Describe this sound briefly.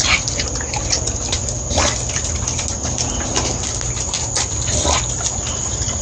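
A dog eating dry kibble from a stainless-steel bowl: irregular crunching and small clicks of kibble against the bowl, with short pauses.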